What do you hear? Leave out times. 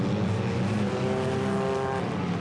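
Several compact demolition-derby car engines running hard on the track, their pitch rising and falling as the cars accelerate and back off.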